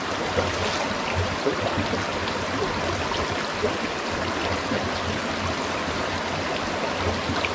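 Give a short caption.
Small, shallow rocky creek running over stones: a steady, even rush of water, with a few faint splashes as a hand scoops water to drink.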